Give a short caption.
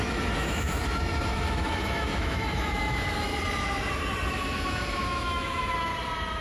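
ÖBB Cityjet (Siemens Desiro ML) electric multiple unit moving away along the track: its electric traction drive gives a whine of several tones that falls steadily in pitch over wheel-on-rail rumble, the whole sound slowly fading.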